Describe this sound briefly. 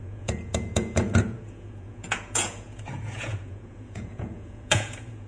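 Metal spoon scraping and clicking against a stainless mesh strainer and the ceramic mug it sits on, pressing blended pulp to squeeze out the juice. The clicks come in clusters.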